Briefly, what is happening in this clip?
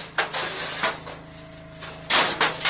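Concrete paving stones clattering and knocking against one another and the metal table as they are pushed by hand into the form of an MHM stone slider paving machine. It opens with a long rush of stones sliding off the tipped hopper, and the machine's motor hums steadily underneath.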